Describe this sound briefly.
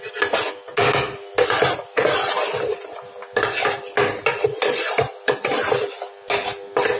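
Wooden spatula scraping and knocking against a non-stick frying pan as it stirs chopped garlic.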